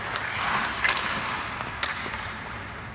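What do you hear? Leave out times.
Ice hockey goalie's skate blades scraping on the ice as he pushes and shuffles across the crease, with sharp knocks of pads and stick against the ice.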